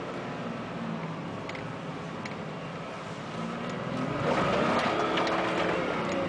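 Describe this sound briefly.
Nissan Patrol GR's 2.8-litre straight-six turbodiesel running under way, heard from inside the cab, its pitch rising and falling with the throttle.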